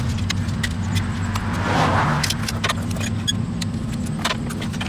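Light clicks and taps of a tape measure and pencil being handled while marking a board at a miter saw, over a steady low hum.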